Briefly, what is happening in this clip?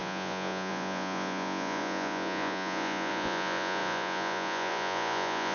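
Fox V5 ultralight's piston engine and propeller running steadily while taxiing after landing.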